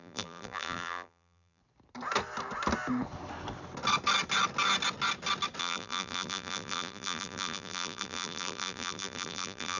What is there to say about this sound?
Sound effects > Other mechanisms, engines, machines
Epson TM-H6000II slip printer 0
The slip printer on an Epson TM-H6000II performing its self-test. The slip printer is a narrow dot-matrix printer similar to those on some receipt printers (particularly those intended for kitchen use) but designed to work on sheets of paper rather than rolls. At #0:00, power is switched on and the printer initializes itself. At #0:05, the printer receives one sheet and prints the current settings onto the sheet. Because the printer is printing a varied pattern of characters and spaces, the sound is irregular. At #0:16, the printer responds to the sheet of paper being removed from the mechanism. At #0:17, the printer is fed another sheet and prints a test pattern that has a character in every position, resulting in a much more uniform buzzing noise. At #0:40, the printer responds to the sheet of paper being removed from the mechanism. At #0:42, the printer is fed another sheet and continues printing its test pattern.